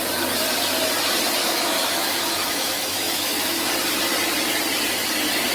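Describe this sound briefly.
Concrete mixer truck and pumping machinery running.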